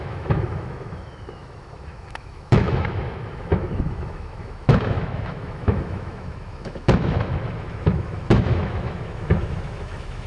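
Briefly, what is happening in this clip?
Firework salute cake firing its aerial salutes.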